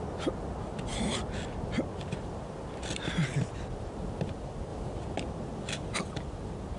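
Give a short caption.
A sheep's hooves shifting on rock: scattered small clicks and soft scrapes, with a few short breathy hisses, over a faint steady hiss of outdoor air.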